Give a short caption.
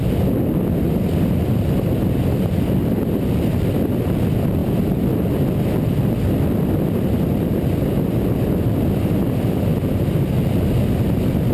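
Steady wind rush on the microphone of a Yamaha MT-09 Tracer motorcycle riding at highway speed, with the bike's engine running underneath.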